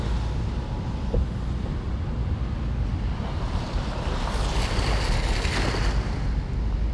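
Wind buffeting the microphone over the rush of ocean surf, with seawater from a hurricane swell washing across sand. A brighter hiss of water swells up for a couple of seconds around the middle.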